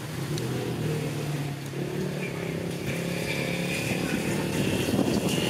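A motor engine running steadily, growing louder toward the end, with a thin high whine joining about two seconds in.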